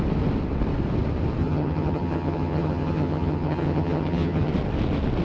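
Steady wind rush on the microphone with engine and road noise from a BMW F700GS motorcycle riding at speed.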